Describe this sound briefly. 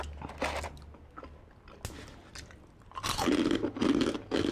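Close-miked chewing of balut topped with raw red chillies.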